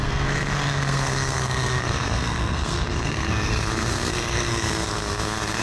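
Small glow-fuel engine of a 1/10 nitro RC touring car running steadily, its pitch rising and falling a little as the car is driven slowly during engine break-in.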